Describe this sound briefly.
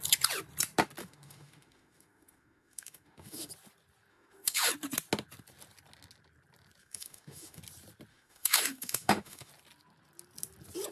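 Hand cutting at a leatherwork bench.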